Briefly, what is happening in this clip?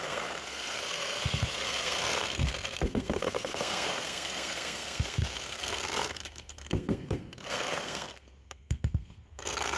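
Rapid, irregular loud pops and crackling, like a string of firecrackers going off.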